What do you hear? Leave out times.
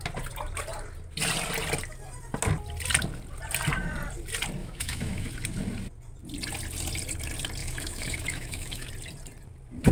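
Tap water running on and off into an aluminium pot of glutinous rice in a sink, filling it to wash the rice.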